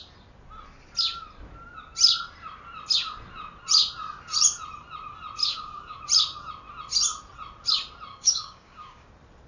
Falmouth, Cornwall, UK - Birds in my garden
Gulls young and old in my back garden, slightly processed
Zoom H6n XY mic
12 January 2014, ~15:00